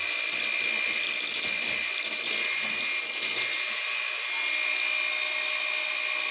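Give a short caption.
Electric hand mixer running steadily with its beaters whisking a cream mixture for ice cream in a bowl. It gives a constant motor whine.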